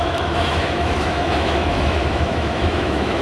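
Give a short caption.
R68 subway car running at speed through a tunnel, heard from inside the car: a steady rumble of wheels on rail, with scattered clacks as the wheels pass over rail joints.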